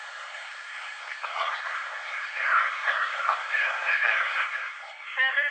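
Cross-country course commentary heard over a radio speaker: a thin, tinny voice, too indistinct to make out. A clearer voice starts near the end.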